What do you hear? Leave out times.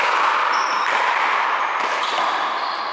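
Racquetball rally.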